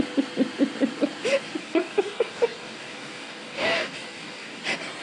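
A person laughing breathily in a quick run of short 'heh-heh' pulses, about five a second, then a wheezy intake of breath about three and a half seconds in. A Roomba robot vacuum hums steadily underneath.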